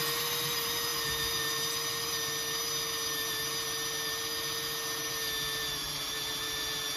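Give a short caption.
Parkside Performance PABSP 20-Li C2 20 V brushless cordless drill in first gear, boring a 12 mm hole into wood.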